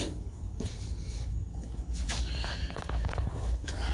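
Footsteps and phone-handling noise in a small room over a low steady hum, with a few sharp clicks and knocks about three seconds in.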